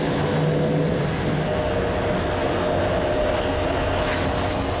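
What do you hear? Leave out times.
Engine of a Ferrari-styled water car running steadily at speed, with water rushing and spraying past the hull.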